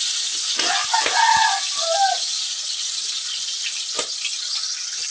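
Tomatoes, onion and garlic sizzling in hot oil in a wok, a steady frying hiss, with a few knocks of the spatula against the wok. A short pitched call sounds about a second in.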